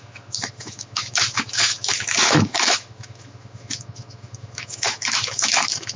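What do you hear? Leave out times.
Trading-card pack wrappers crinkling and tearing as packs are ripped open and the cards pulled out, in irregular bursts of crackle with short gaps between them.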